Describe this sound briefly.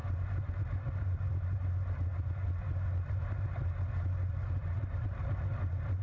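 Wind buffeting the microphone of a handlebar-mounted action camera on a road bike moving at speed.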